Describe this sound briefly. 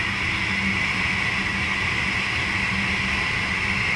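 Steady running noise inside the driver's cab of a VIRM double-deck electric train travelling along the line: an even hiss and rumble with a low steady hum underneath.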